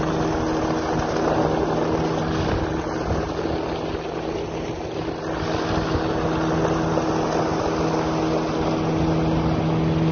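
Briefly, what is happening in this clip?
An engine running at a steady pitch while moving, with wind rushing over the microphone that swells and eases.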